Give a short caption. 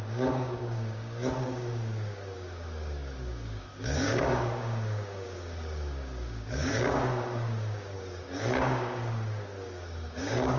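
Volkswagen Golf MK7.5 GTI's turbocharged 2.0-litre four-cylinder, heard through an ARMYTRIX valve-controlled aftermarket exhaust, revved in about eight sharp throttle blips while standing.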